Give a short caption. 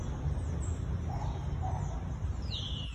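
Wild birds calling.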